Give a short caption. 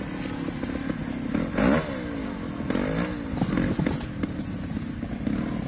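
Trials motorcycle engine blipped in short throttle bursts as the rider climbs a rock section, the revs rising and falling sharply several times over a low running note.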